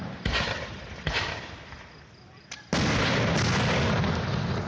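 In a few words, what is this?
fireworks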